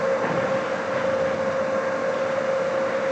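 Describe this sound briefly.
A steady mechanical hum with a constant tone, the ice rink's building machinery, under scattered clacks of hockey sticks and puck and scraping skates from play on the ice.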